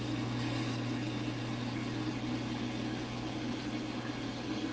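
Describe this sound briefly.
Steady low hum with an even hiss, unchanging throughout, like a running machine in a small room.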